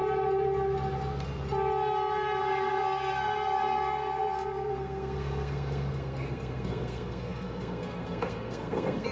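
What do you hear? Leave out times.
Diesel freight train's air horn sounding two blasts.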